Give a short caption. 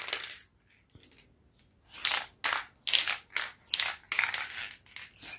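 Aerosol spray-paint cans: a run of short, separate spray bursts with gaps between them, mixed with metallic clinks of the cans.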